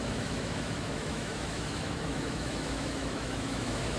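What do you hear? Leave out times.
Plastic film recycling line running: steady, loud machinery noise with a low hum.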